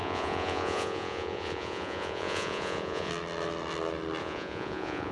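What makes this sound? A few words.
airplane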